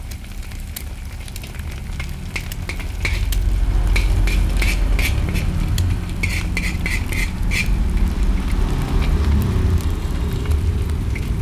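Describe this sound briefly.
Egg and chopped onion frying in a large aluminium wok, a light sizzle over a low steady rumble.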